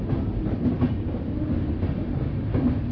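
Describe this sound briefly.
Passenger train coach running along the track, heard from an open doorway alongside the coach: a steady rumble of wheels on rail with faint clicks at the rail joints.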